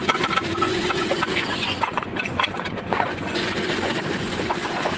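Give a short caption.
Steady crackling and sizzling of MIG (GMAW) welding in a welding shop.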